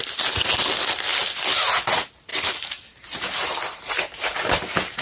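Plastic packaging rustling and crinkling as a diamond-painting kit is handled and unwrapped, louder about two seconds in, with a few light knocks on the table near the end.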